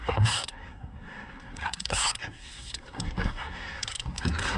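Spinning reel's drag buzzing in uneven spurts as a hooked amberjack pulls line off against it.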